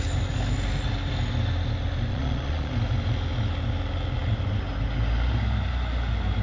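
Trial truck's engine running under low-speed load as the truck crawls over rough dirt mounds: a steady, heavy low rumble that swells briefly about five seconds in.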